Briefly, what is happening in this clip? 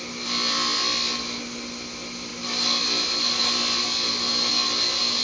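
Bench grinder running with a steady motor hum while small carburettor jets and an emulsion tube are pressed against its spinning wheel to clean them.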